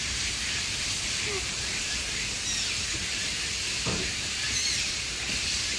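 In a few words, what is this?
outdoor ambience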